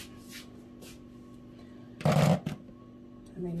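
Craft supplies being handled on a table: a few faint rustles, then one short, loud burst of rustling and clatter about two seconds in.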